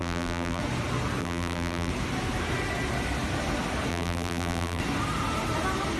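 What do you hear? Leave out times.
Steady background noise of a factory workshop.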